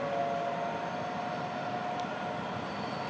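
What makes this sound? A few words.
train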